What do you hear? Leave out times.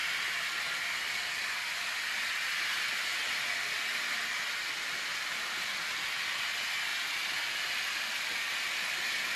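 Trix Express model trains running on the layout's track: a steady whirring, rolling noise that stays even throughout, with no separate rail clicks standing out.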